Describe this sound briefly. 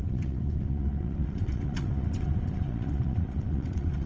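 Steady low rumble of a London Overground electric train in motion, heard from inside the carriage, with a faint steady hum and a scattering of sharp clicks.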